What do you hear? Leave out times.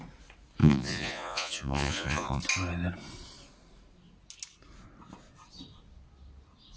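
Metal parts being handled at a diesel tiller engine.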